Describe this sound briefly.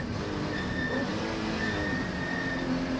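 Porsche 911 rally car's flat-six engine heard from inside the cabin, driven hard.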